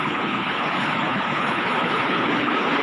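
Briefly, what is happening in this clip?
Steady, even hiss-like background noise with a faint high steady tone in it, slowly growing louder.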